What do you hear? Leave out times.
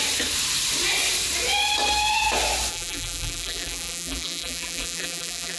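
Cut long beans sizzling in hot oil in a metal wok while a metal spatula scrapes and knocks against the pan in quick irregular clicks.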